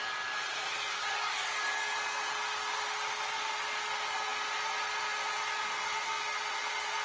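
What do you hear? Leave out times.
John Frieda Salon Style 1.5-inch hot air brush running steadily: an even rush of blown air with a constant motor whine.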